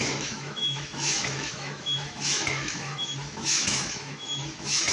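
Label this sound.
forging hammer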